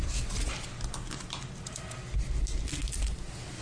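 Irregular light clicks of typing on a computer keyboard, in short flurries, with a few low bumps underneath.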